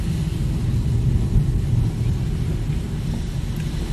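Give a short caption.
Steady low rumble of a car driving on a wet road, engine and tyre noise heard from inside the cabin.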